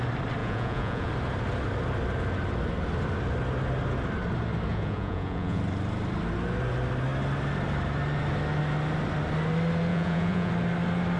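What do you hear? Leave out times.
1979 Scorpion Whip TKX 440 snowmobile's two-stroke Cuyuna 440 engine running under way.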